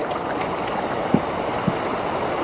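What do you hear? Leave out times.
Steady rush of flowing water, like a stream, with a few faint sharp clicks.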